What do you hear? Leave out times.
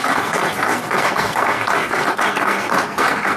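Applause.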